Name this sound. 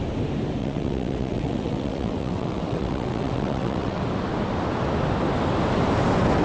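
ocean waves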